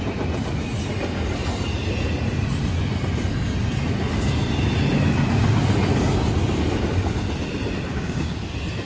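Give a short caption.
Florida East Coast Railway freight train's intermodal cars rolling past close by: a steady rumble and clatter of wheels over the rails, with a faint whine of wheel squeal.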